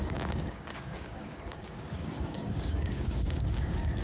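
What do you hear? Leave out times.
Birds chirping.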